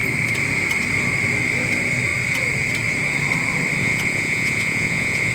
Soundscapes > Nature
Night Crickets in Alleyway – Nature Ambience
Night ambient recording from a narrow alley in Goa, India. Crickets create a steady, immersive natural soundscape. Calm, quiet, and perfect for nighttime scenes in rural or tropical settings.
ambience, field-recording